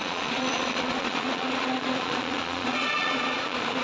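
LRTA Class 2000 light rail train at the platform, giving a loud steady rushing noise with a low pulsing tone and a brief higher whine about three seconds in.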